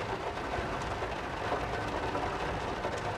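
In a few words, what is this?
ambient noise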